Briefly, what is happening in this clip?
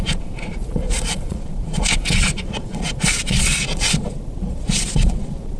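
Paper yarn rustling and scratching in short, irregular strokes as it is worked with a crochet hook and pulled through the stitches, with a few soft ticks along the way.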